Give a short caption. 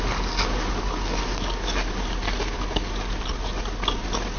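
A person chewing close to a clip-on microphone, crunching raw leafy greens and rice, with many small wet mouth clicks.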